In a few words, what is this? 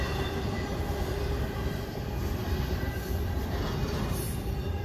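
freight train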